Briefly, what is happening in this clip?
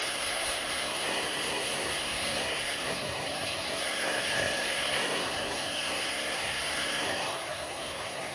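Handheld hair dryer blowing steadily.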